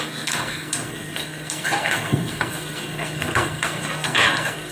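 Chopsticks knocking and scraping against a wok while termite mushrooms are stir-fried, in about half a dozen sharp, irregular clacks over a low steady hum.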